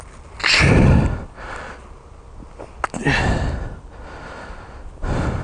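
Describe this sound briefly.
A person breathing hard, close to the microphone.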